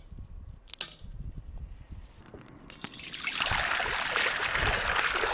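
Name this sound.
pouring liquid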